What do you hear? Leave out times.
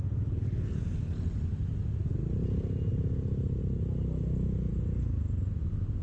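Motorcycle engine running on the move, under a heavy low rumble.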